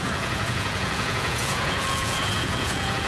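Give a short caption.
Busy street-market ambience: a steady engine hum under background chatter, with the crinkle of thin plastic bags being opened and a few sharp clicks.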